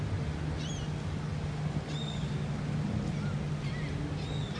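Steady low hum of a cruise ship's engines across the water as it turns, with several short, high chirping bird calls over it.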